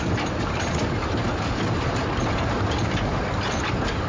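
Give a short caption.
The 1924 Wee Georgie Wood narrow-gauge (610 mm) steam train running, heard from the carriage behind the locomotive: a steady rumble of wheels on track with scattered clicks and knocks.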